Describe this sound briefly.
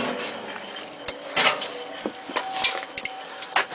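Raku firing: metal tongs clinking and knocking as a red-hot pot is carried and set down in a metal reduction bin.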